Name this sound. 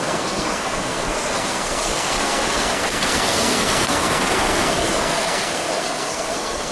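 ocean surf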